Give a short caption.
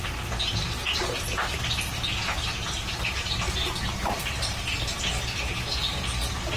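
Meat broth dripping and splashing softly as thin flatbread sheets are dipped into a steel pot and lifted out, over a steady fine crackle with scattered light clicks.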